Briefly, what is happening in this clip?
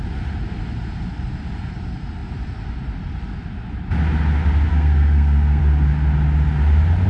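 Steady roar of heavy road traffic on a wide multi-lane avenue.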